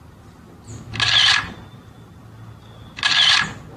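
Camera shutter sound, twice, about two seconds apart.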